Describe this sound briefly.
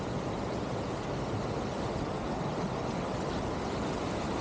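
Niagara Falls: a huge volume of water pouring over the brink, a steady, deep rushing noise that never lets up.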